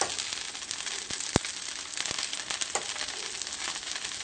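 Oil sizzling and crackling under a lacy sama-rice dosa on a hot flat tawa, a steady hiss with scattered small pops. There is one sharper click about one and a half seconds in.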